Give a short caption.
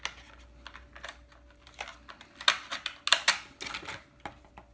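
Clear plastic blister-pack tray crackling and clicking under the fingers as a toy figure is worked loose from it: irregular small clicks.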